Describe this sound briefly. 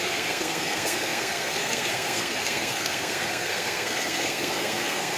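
Steady rush of a stream running over rocks, with a dozen or so short sharp clicks scattered through it.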